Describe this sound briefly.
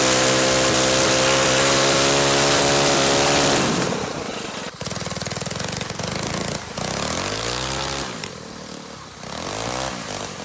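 Small gas-engine drift kart engines running hard through laps, revving up and down over and over as the karts drift.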